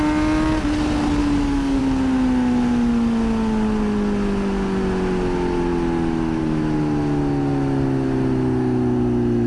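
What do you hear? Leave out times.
Kawasaki Z900 inline-four through an SC-Project aftermarket exhaust, heard from the rider's seat. At high revs its note climbs briefly.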